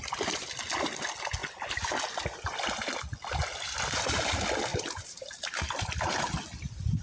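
A Belgian Malinois wading and leaping through shallow lake water: soft, irregular splashing and sloshing.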